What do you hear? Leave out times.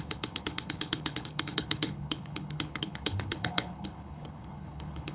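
Metal palette knife working thick wet acrylic paint: rapid sticky clicking and smacking as the blade presses and lifts the paint, in runs with short pauses between strokes.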